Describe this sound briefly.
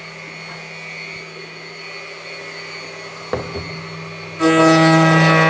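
Table-mounted router with a half-inch roundover bit running with a steady whine while a wooden board is fed around it to round over its edges.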